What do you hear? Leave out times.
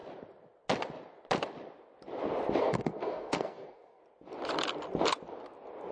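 Dozens of gunshots in quick strings with short gaps: handgun shots during a 3-gun stage.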